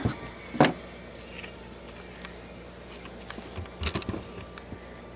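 Steel parts of a .22 LR bolt-action receiver being handled on a wooden table: a sharp metal clack about a second in, then a few lighter knocks and clicks around four seconds in.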